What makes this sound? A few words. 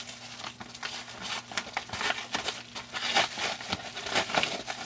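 padded mailer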